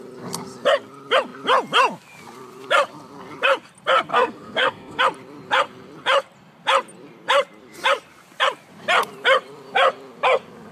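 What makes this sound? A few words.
dog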